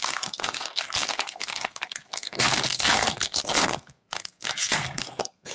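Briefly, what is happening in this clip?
Foil wrapper of an Upper Deck hockey card pack being torn open and crinkled by hand.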